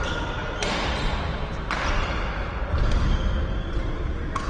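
Badminton rackets striking a shuttlecock: sharp cracks about a second apart, then another near the end, each ringing briefly in a large echoing hall.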